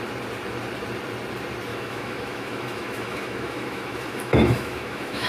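A metal drinking tumbler set down hard on a surface about four and a half seconds in, one sharp knock with a brief ring, followed by a faint clink about a second later, over a low steady background hum.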